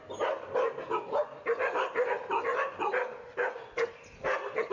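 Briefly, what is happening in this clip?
Many dogs barking and yipping at once in a dense, continuous chorus.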